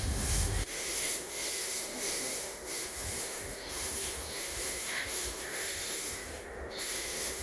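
Dry mixed cattle feed rustling and trickling as handfuls are scooped, tossed and spread by hand. A low rumble cuts off about half a second in.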